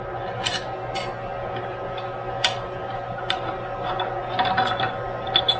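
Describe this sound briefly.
Small metallic clicks and clinks of a screwdriver backing out screws from a metal bracket on a mill saddle. A few single clicks come first.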